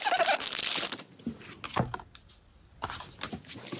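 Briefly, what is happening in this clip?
Foil wrapper of a Pokémon trading-card booster pack being torn open and crinkled.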